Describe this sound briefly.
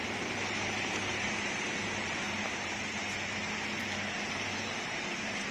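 Heavy rain hissing on wet pavement, with a Hino coach's diesel engine running at low revs as the bus pulls slowly out of its bay. The engine gives a steady low hum under the rain.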